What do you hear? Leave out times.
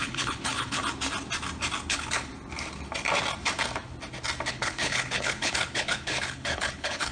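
Small hand scissors cutting through a sheet of paper along a fold.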